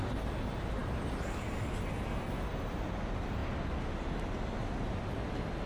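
Steady low rumble of city street traffic, with no single sound standing out.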